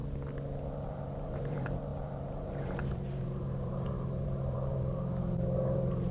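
A steady, distant engine drone with a low hum and higher overtones, growing slowly louder, with a few faint ticks over it.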